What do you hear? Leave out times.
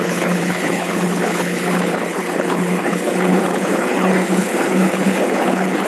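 A 1986 Ski Supreme ski boat's 351 Windsor Ford small-block V8 inboard running under way, with wind and water noise.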